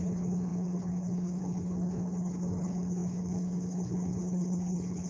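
Steady, loud mechanical drone: a constant low hum with a hiss above it, with no changes in pitch or level.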